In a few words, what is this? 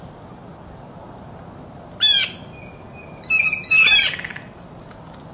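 blue jay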